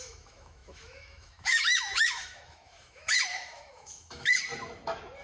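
A small puppy yapping in short, high-pitched yips: a quick cluster of two or three about one and a half seconds in, then single yips roughly a second apart.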